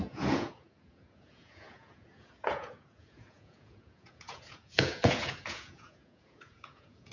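Tarot card decks being slid and set down on a wooden tabletop: a couple of soft scrapes, then a cluster of taps and scuffs about five seconds in.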